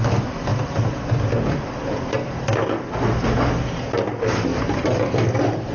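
Dishes and utensils clattering and knocking over and over, over a steady low machine hum.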